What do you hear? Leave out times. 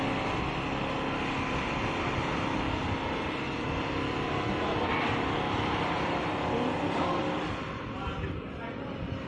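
Richpeace computerised single-needle quilting machine running, its needle head stitching through a quilt as it travels on the gantry.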